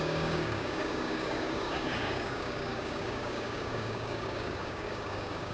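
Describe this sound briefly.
KTM RC 390's single-cylinder engine running steadily while the bike rides along a dirt road.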